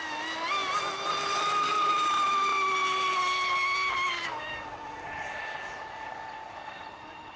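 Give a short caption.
High-pitched whine of a radio-control racing catamaran's Castle 2028 brushless electric motor at speed.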